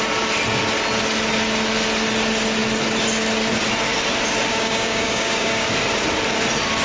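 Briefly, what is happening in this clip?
Horizontal waste-paper baler running: a steady machine hum with a few held tones over a broad mechanical noise.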